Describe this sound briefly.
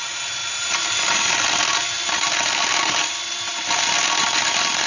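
Makita variable-speed hand drill turning a GY6 case boring tool, its cutter scraping aluminium out of the 157QMJ engine case's cylinder opening.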